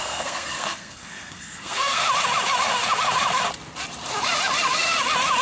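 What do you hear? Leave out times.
Electric 80-turn motor and gear drivetrain of an Axial Wraith RC rock crawler whining as it crawls under load.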